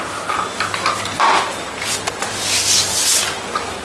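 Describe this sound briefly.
Plastic toy being handled on a tiled floor: scattered light clicks and clatter.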